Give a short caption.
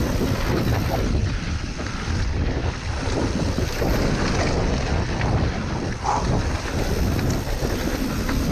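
Wind buffeting the camera microphone over the rumble of mountain bike tyres rolling fast down a dry dirt trail, with a few sharp knocks and rattles from the bike over bumps.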